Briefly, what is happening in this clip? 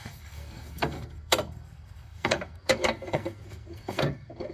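Scattered, irregular metallic clicks and knocks of hand tools and metal bracket hardware as light bar mounting brackets are lined up and bolted on.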